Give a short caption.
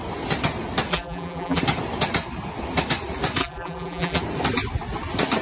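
An Indian Railways express passing at speed.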